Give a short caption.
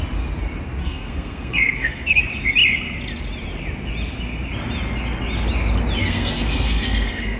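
Several wild birds chirping and singing in quick, overlapping phrases over a steady low rumble of outdoor background noise.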